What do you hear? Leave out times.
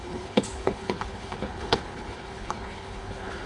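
Budgerigars tapping and clicking about a wire cage with its perches and toys: irregular sharp clicks, some in quick little runs, over a faint steady hum.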